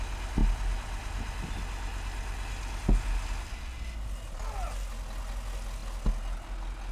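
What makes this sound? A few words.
hand tamper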